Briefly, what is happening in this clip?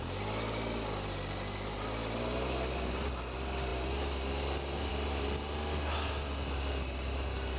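Triumph Explorer XCa's three-cylinder engine running at low speed on a rutted dirt track.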